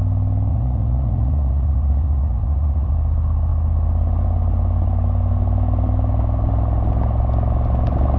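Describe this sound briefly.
2011 Mercedes-Benz G55 AMG's supercharged V8 heard at its side exhaust.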